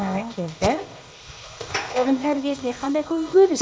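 Chopped onions frying in a non-stick pan, a steady sizzle, with a spoon stirring and tapping as seasoning goes in. A woman's voice is heard over it in the first second and again from about halfway through.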